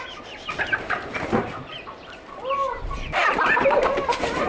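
A flock of domestic chickens clucking, with a louder burst of squawking about three and a half seconds in.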